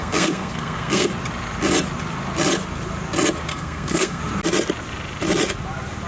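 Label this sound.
scraping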